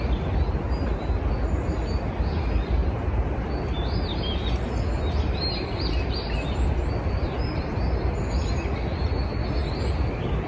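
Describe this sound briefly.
Songbirds chirping and calling, many short notes scattered throughout, over a steady rushing outdoor background with a strong low rumble.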